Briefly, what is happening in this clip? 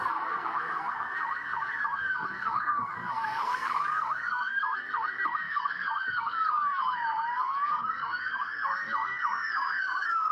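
Several fire-truck sirens wailing out of step with each other, slow rising and falling sweeps with faster yelping sweeps mixed in, over engine and road noise.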